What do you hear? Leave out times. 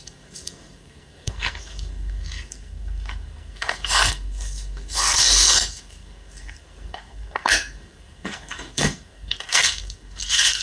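A plastic unicorn-shaped case being handled and opened: irregular bursts of plastic crinkling, tearing and clicking, with quiet gaps between.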